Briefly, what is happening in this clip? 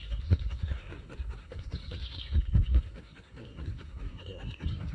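Dog panting.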